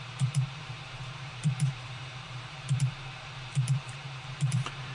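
Computer mouse buttons clicked five times, about once a second, each click heard as a quick double tick, stepping the frequency setting of an on-screen waveform generator.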